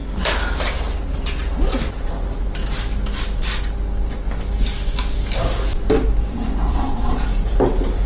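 A trigger spray bottle spritzing in several short hisses, with light clicks and a couple of knocks as a small chair is lifted and set down onto a table.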